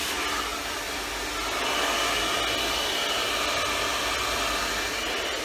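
Handheld hair dryer blowing steadily on hair lifted over a round brush: a continuous rush of air with a faint high whine in it.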